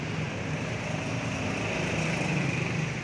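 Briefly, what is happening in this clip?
Steady motor-vehicle noise: a constant low engine hum under a broad traffic hiss.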